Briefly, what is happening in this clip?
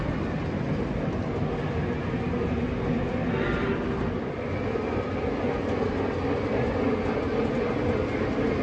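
Lionel O gauge model trains running.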